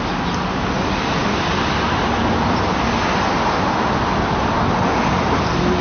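Steady road traffic noise, an even wash of sound with no distinct events.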